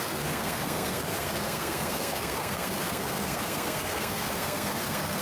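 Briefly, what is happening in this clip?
Mountain stream rushing and splashing over rocks in a small cascade.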